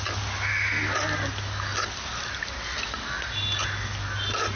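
Metal ladle stirring curry in a clay pot, knocking against the pot three times, over a low steady hum, with faint animal calls in the background.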